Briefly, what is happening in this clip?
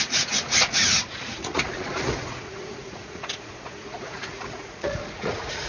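Clicks and knocks of hands working at the connections of a sailboat's electric autopilot drive motor in a cockpit locker.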